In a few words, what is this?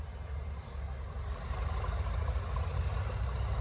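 diesel locomotive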